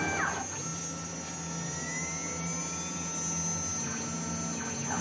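6040Z CNC router running: the spindle gives a steady high whine while the stepper motors move the axes, with a quick rising-then-falling whine at the start as the machine moves into position, then a steady motor tone as the spindle and end mill lower onto the aluminium block.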